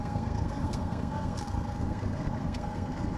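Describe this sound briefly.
A fishing boat's outboard motor running steadily at low trolling speed.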